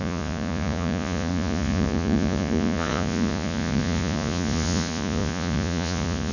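Outboard motor running at a steady speed as the boat moves along, over a steady rush of wind and water.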